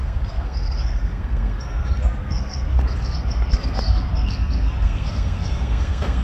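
Small birds chirping in many short, high calls, over a steady low rumble of background noise.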